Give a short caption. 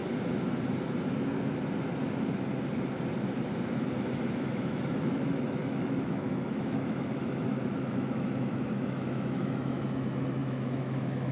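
Large crawler excavator's diesel engine running at a steady speed, an even low hum with no knocks or impacts.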